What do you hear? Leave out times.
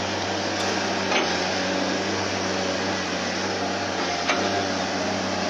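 Tata Hitachi excavator's diesel engine running steadily under working load.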